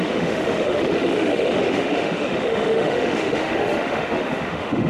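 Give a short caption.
Amtrak Amfleet passenger cars rolling past along the platform track: a continuous loud rumble of steel wheels on rail, with some clicking over the rail joints.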